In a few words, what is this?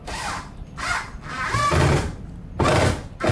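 cordless drill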